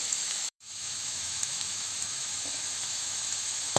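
Slippery jack (butter) mushrooms and grated onion frying in a pan: a steady sizzle. The sound drops out for a moment just under a second in, and there is a sharp click near the end.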